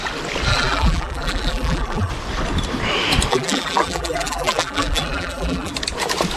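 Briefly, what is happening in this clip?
Wind buffeting the microphone in repeated gusts, over sea water washing along the boat's hull, with scattered clicks and knocks from the rod and reel being worked.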